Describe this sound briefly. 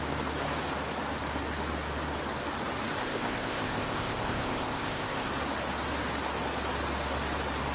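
Steady rush of water cascading over rocks in a stream.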